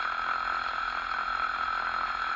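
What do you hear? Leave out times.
Electric core drill running steadily as its core bit bores through a brick foundation wall.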